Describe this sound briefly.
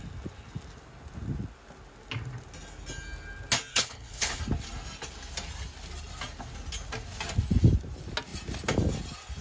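Perforated metal pizza peel clicking and scraping against the stone floor and steel mouth of a pizza oven as the pizza is turned, in irregular clinks and knocks. Under it, a low rumble of wind on the microphone.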